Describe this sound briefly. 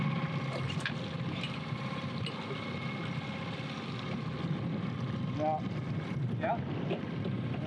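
Outboard motor running steadily while the boat trolls, with wind buffeting the microphone.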